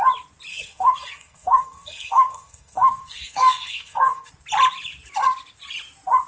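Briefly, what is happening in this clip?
White-breasted waterhen calling.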